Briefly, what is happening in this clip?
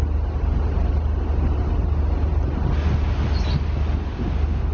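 Steady low drone of a ferry's engines heard on deck, with wind buffeting the microphone.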